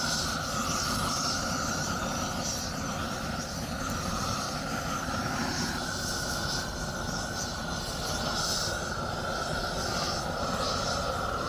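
Propane weed-burner torch running steadily, its flame played over a peeled log to char the surface: a continuous rushing hiss.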